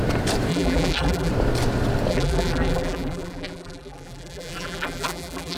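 Footsteps with a few sharp knocks and clinks of metal bistro chairs being picked up and carried, over a steady low hum. About halfway the hum stops and it turns quieter, with one more knock near the end.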